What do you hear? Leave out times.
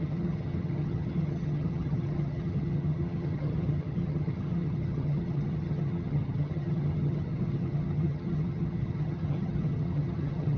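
Steady airliner cabin noise on approach: a low, even rumble of engines and rushing air, with a faint steady hum above it.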